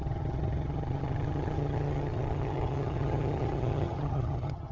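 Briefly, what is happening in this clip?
Royal Enfield Scram 411's single-cylinder engine under way, heard from the rider's position.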